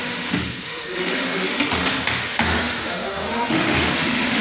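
Aluminium cabinet drawers being pulled open and pushed, with a few sharp clicks and knocks, over people talking in the background.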